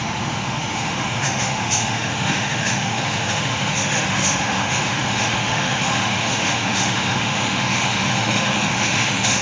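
Houseboat's engine running steadily under way, an even low drone with no change in speed.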